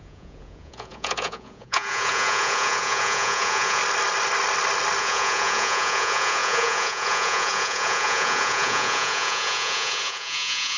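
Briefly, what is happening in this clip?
Metal lathe running and turning a brass bar, the cutting tool in the cut: a loud, steady whine and hiss with several steady tones.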